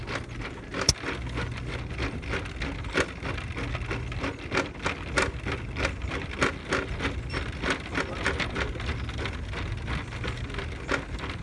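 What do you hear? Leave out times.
Plastic shopping cart rattling as it is pushed across a store floor.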